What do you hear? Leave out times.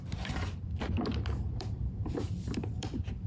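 Packaging being handled.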